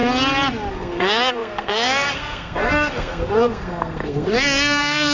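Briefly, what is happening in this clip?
Polaris snocross race sled's two-stroke engine revving hard as the rider works the throttle over the track.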